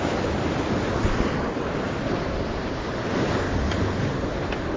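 Ocean surf washing and breaking over shoreline rocks, with wind buffeting the microphone.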